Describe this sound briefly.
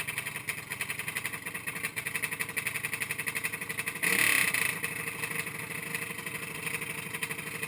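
Single-cylinder four-stroke Honda GX200-clone kart engine idling steadily, with a fast even pulse, as the kart sits stationary.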